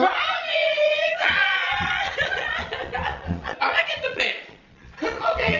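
People's voices laughing and calling out, without clear words.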